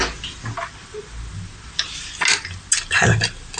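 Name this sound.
food handling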